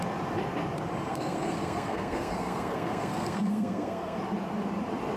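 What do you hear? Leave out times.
Tokyu Toyoko Line electric train running along the track, heard from inside the front car: a steady rumble of wheels and running gear, with a few short clicks from wheels passing over rail joints.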